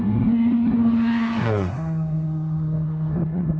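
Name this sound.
airplane engine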